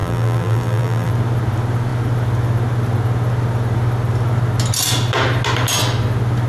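Crank-slider teaching rig being taken apart by hand: a short run of clicks and scrapes from the transparent coupler and its fastener coming off, about four and a half seconds in. A steady low hum runs underneath.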